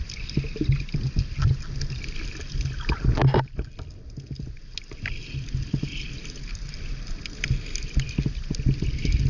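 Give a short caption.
Muffled underwater sound picked up by a submerged camera.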